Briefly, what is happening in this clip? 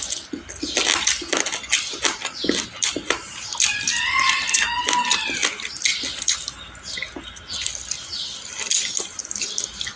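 A person chewing chicken eaten by hand: irregular wet clicks and lip smacks from the mouth.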